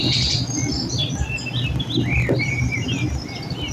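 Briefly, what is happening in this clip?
Songbirds chirping and singing: many short, varied chirps and little rising-and-falling whistles from more than one bird, overlapping.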